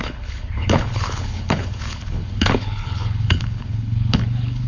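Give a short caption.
Loose soil being tamped down with a wooden stick.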